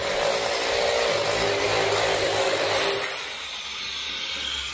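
A power tool running on a building site: a steady whine over a dense rushing noise that starts suddenly and drops somewhat in level about three seconds in.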